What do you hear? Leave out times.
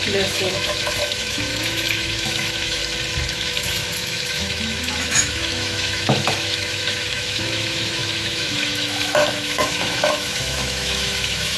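Butter and oil sizzling in a metal kadhai as crushed garlic fries in it, a steady hiss, with a metal spoon stirring and clinking against the pan a few times.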